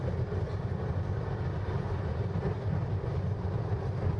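Steady low rumble of road and engine noise inside the cabin of a car moving at speed.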